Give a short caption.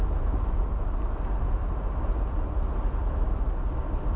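Steady car road noise heard from inside the cabin while driving at highway speed: a deep, even rumble of tyres and engine.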